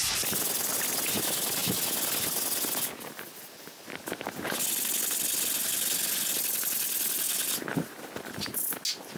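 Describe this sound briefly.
80-grit sandpaper on a hand sanding block, rubbed back and forth over cured body filler on a truck cab's steel panel.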